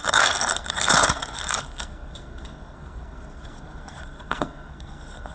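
Foil hockey card pack wrapper crinkling and tearing for about two seconds as a pack is opened, then the cards being handled, with two soft taps near the middle and end.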